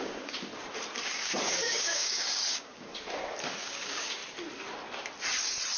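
A group of people shushing together in hissing bursts, a long one about one and a half seconds in and a shorter one near the end, with fainter rustling between.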